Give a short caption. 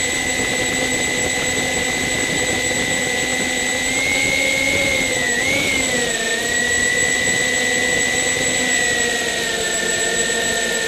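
Small multirotor drone's electric motors and propellers whining as they spin up on the ground.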